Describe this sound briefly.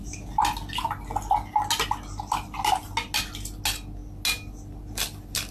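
A metal stirrer clinking against the inside of a stemmed wine glass as a drink is stirred.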